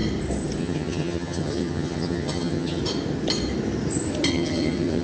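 Tableware clinking at a meal, a handful of sharp clinks spread through, over a steady low hum.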